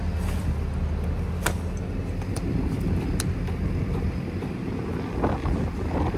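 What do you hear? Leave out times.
Kubota U55-4 mini excavator's diesel engine idling steadily, with a few sharp metallic clinks as a hand tool strikes the bucket linkage.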